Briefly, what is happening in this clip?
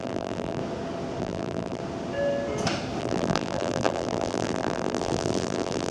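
Interior of a Tokyo Metro 6000-series subway car: the car's equipment hums steadily.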